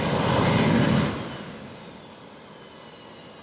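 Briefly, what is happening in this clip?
Jet aircraft engine noise on an airport apron: a steady hum with a faint whine.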